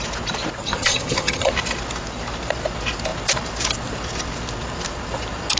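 Scattered sharp clicks and light knocks from hand tools and engine parts being handled in an engine bay, about five in all, spread a second or so apart over a faint steady background.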